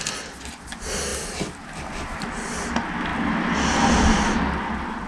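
A person breathing out through the nose close to the microphone: two short breaths, then a longer, louder one in the middle, with a few faint small clicks between.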